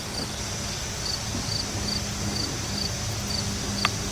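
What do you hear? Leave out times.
Insects chirping in the woods.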